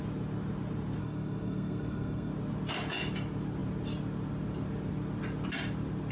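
A cat nudging the lid on a raised dog bowl, the lid knocking and clinking against the bowl: two clinks close together about two and a half seconds in, a sharper one about five and a half seconds in, and a few lighter taps. A steady low hum runs underneath.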